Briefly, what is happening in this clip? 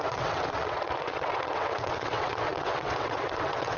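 Fireworks going off in a continuous barrage of sharp pops and crackles, many bangs in quick succession with no pause.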